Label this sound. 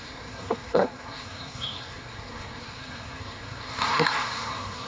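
knocks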